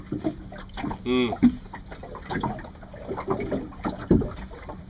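Water washing against a small fishing boat's hull, with scattered knocks and a brief voice sound about a second in.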